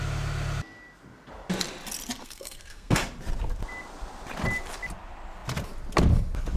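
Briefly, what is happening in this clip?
Keys and a door latch clicking and knocking.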